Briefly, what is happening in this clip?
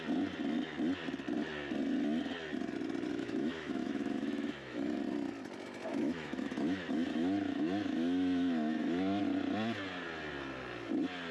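KTM 125 SX two-stroke dirt bike engine being ridden hard, revving up and falling back again and again as the throttle is opened and closed.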